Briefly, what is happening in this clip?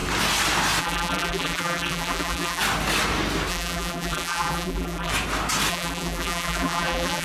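Rustling of a portacot bassinet's fabric with scattered clicks and knocks from its clips and frame, as the bassinet is hooked onto the cot's top rails.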